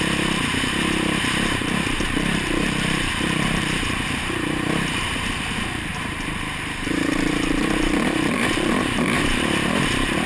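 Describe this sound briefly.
Dirt bike engine running and changing revs as it is ridden along a trail, heard from a helmet camera, with scraping and clattering and several sharp knocks from the bike over the rough ground.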